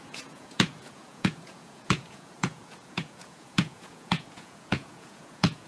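A football being juggled: a short, sharp thump at each touch of the ball, about two touches a second in an even rhythm.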